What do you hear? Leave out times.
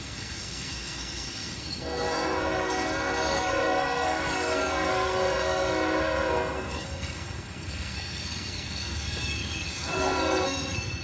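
Covered hopper cars of a freight train rolling past, wheels squealing in a thin, high, steady tone on the curve. A multi-chime locomotive horn sounds over it: two long blasts, a short one.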